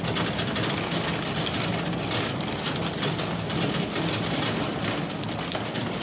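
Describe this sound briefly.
Heavy downpour beating steadily on a window pane, heard from indoors: a dense, rapid patter of drops that keeps an even level throughout.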